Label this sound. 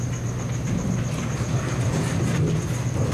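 room tone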